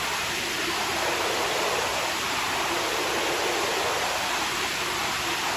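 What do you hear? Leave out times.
F-22 Raptor's Pratt & Whitney F119 turbofan running on a ground test stand with its afterburner lit: a loud, steady jet roar.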